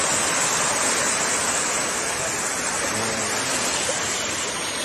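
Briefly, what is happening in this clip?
Floodwater rushing fast across a flooded street: a loud, steady rushing noise.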